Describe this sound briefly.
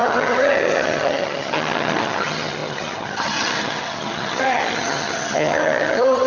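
Several radio-controlled short-course trucks racing, their motors whining and repeatedly rising and falling in pitch as they accelerate and slow through the corners, the sound echoing in a large hall.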